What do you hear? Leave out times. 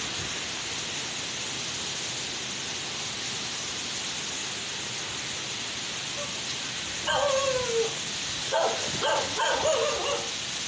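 Typhoon wind and heavy rain, a steady rushing noise.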